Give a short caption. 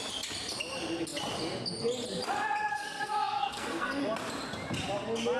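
Badminton doubles rally: repeated sharp racket strikes on the shuttlecock and players' footwork on the court, with shouting voices around it.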